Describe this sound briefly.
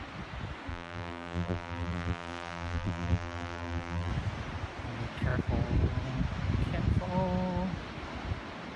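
Wind buffeting the microphone in irregular gusts over a steady rush of ocean surf breaking below.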